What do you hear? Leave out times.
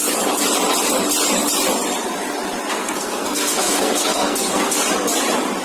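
Automatic corrugated partition assembly machine running.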